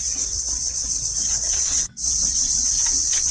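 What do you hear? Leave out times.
Steady high-pitched chorus of insects buzzing, with a few faint clicks and rubs underneath.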